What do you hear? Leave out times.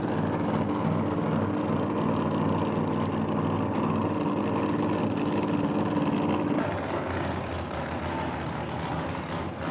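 Vehicle engines idling steadily, with voices in the background.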